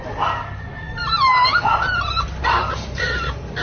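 American Bully puppies whining and whimpering: a string of high, wavering cries, loudest about one and a half seconds in.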